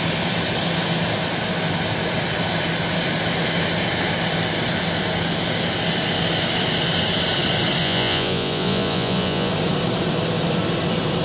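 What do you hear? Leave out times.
Airbus A320's jet engines running at taxi power.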